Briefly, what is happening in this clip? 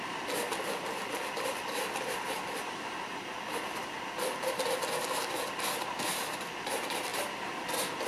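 Paintbrush stroking oil paint onto canvas.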